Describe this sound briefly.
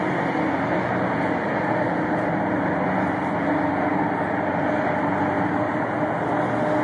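Steady freeway traffic noise from cars and trucks passing close by, tyres and engines blending into one continuous rush.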